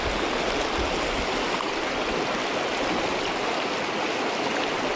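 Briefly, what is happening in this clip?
Small mountain creek running over a shallow riffle: a steady, even rush of flowing water, with a low uneven rumble underneath.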